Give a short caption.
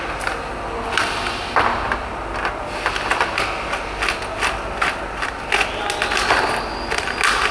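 A frozen plastic water bottle being cracked open by hand on a freezer lid: sharp cracks of ice and plastic and the clatter of ice chunks breaking away.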